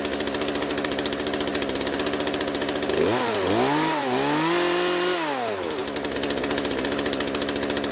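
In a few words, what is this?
chainsaw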